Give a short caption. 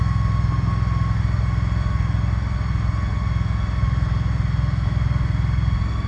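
An engine idling steadily.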